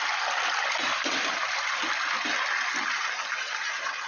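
Hot cooking oil sizzling steadily in a pan as pieces of food shallow-fry, with a couple of sharp crackles about a second in.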